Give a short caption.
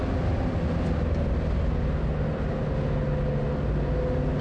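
Turbocharged 2.0-litre four-cylinder engine of a Mitsubishi Lancer Evolution MR FQ-360, heard from inside the cabin under hard acceleration at speed, over heavy road and wind noise.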